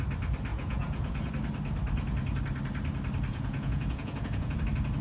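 Steady low rumble of nearby road traffic.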